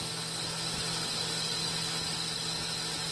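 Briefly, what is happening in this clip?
Metal lathe running steadily with a steady hum while an insert cutting tool takes a turning cut on a steel shaft.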